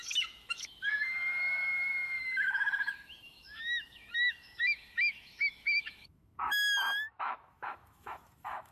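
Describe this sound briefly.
A run of different animal calls.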